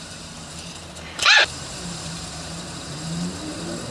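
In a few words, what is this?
dog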